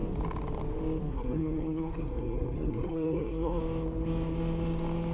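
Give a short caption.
Toyota 4A-GE 1.6-litre four-cylinder racing engine heard from inside the stripped cabin, running hard at high revs.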